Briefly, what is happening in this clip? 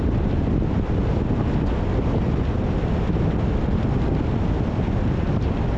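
Steady rush of wind on the microphone and road noise from a moving car, strongest in the low rumble and unchanging throughout.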